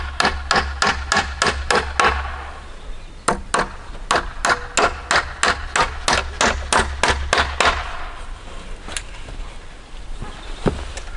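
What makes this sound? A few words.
hatchet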